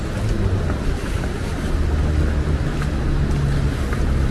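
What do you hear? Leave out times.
Low, steady rumble of city traffic at a street corner.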